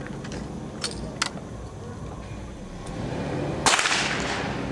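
A single loud gunshot a little under four seconds in, its report echoing and dying away over about a second. Two faint sharp clicks come earlier.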